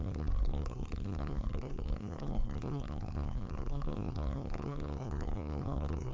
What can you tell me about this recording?
Soundscapes > Other
Deep Evolving Drone Bass
A deep evolving sequence of Bass tones and harmonics, created using several instances of Phase Plant and Pigments, processed further in Reaper. Enjoy~